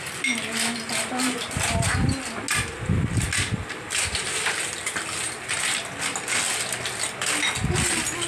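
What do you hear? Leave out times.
Snail shells clattering against each other and the metal pot as a metal ladle stirs them during stir-frying: a dense, continuous run of sharp shell clicks.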